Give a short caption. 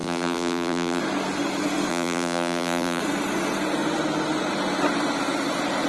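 Construction-site noise: a steady machine engine hum with indistinct voices of workers talking.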